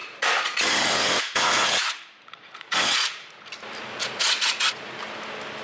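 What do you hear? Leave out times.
Steel hand scraper scratching old sealant off the timing-chain end mating face of a BMW N47 diesel engine block: a steady rasping scrape with fine ticks.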